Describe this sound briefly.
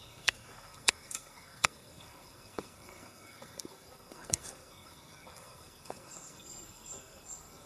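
Outdoor bird ambience.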